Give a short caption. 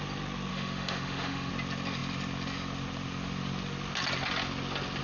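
Mini digger's engine running steadily as it regrades loose soil.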